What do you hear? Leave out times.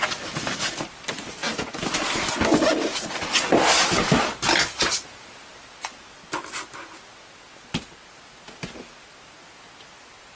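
A cardboard shipping box being opened by hand. Packing tape is peeled and slit with a small blade, with scattered taps and scrapes of fingers on the cardboard.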